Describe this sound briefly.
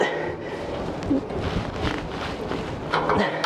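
A socket on a long pipe breaker bar working a tight bolt through the deck overhead: a steady run of metallic clicks, creaks and clanks, the noise of the socket on the bolt.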